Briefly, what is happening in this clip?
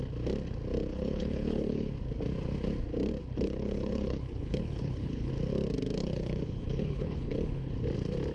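Four-stroke enduro dirt bike engine running as the bike is ridden along a rough dirt trail. The engine note swells and dips as the throttle changes, with some clattering from the bike over the rough ground.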